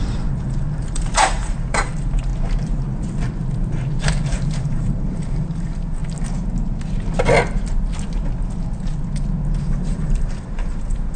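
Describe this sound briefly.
Chef's knife cutting up a salmon head on a plastic cutting board: soft wet cutting and scraping with four sharp knocks as the blade splits bone and strikes the board, over a steady low hum.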